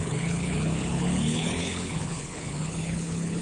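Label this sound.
vehicle engine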